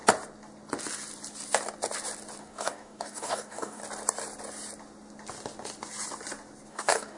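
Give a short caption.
Packaging being handled: cardboard box, paper and plastic wrap rustling and crinkling, with scattered taps and a few sharper knocks. A faint steady hum runs underneath.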